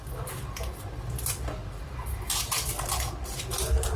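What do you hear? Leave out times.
Hands handling pieces of meat in a metal pot: irregular clicks and scrapes.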